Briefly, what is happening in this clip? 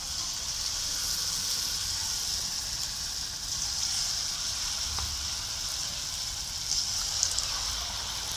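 Hot oil sizzling steadily in a wok as spoonfuls of batter deep-fry into fritters.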